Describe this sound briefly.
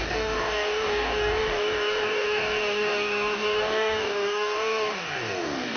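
Husqvarna 572XP two-stroke chainsaw held at full throttle, cutting through a log with a steady high-pitched engine whine.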